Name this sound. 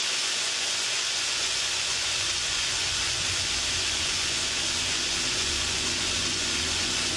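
shower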